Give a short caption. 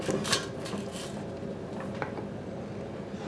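Air fryer basket and kitchen tongs being handled.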